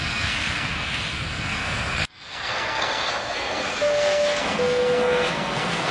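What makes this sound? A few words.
aircraft engine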